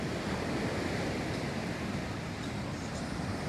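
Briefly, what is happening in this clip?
Sea surf breaking and washing up a sandy beach: a continuous rush of water that swells louder several times as waves break.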